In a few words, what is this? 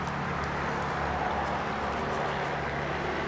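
traffic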